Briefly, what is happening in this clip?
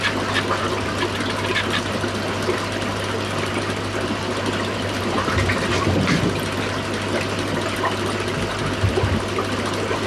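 Aquarium filter pump running steadily, with an even hum and a wash of moving water, and a few faint clicks.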